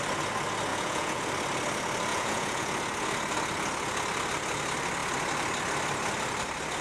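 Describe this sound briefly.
Diesel engine of a Volvo VHD roll-off truck (a 320 hp Cummins) idling steadily.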